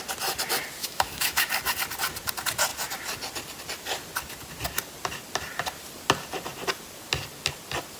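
Paintbrush rubbing and dabbing wet black acrylic paint along the edges of a canvas: a run of faint, scratchy strokes and small ticks that thin out over the last couple of seconds.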